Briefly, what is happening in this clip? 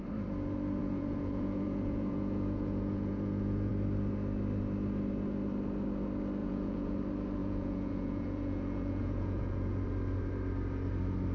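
Motorcycle with a tuned ZY125SR 125cc engine pulling away and accelerating.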